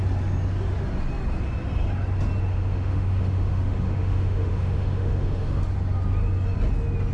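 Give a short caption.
Passenger train running on rails, heard from inside the coach.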